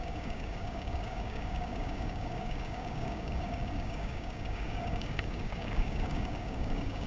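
Steady wind rushing over the camera microphone, mixed with the low rumble of a kite buggy rolling over sand, with a constant hum under it.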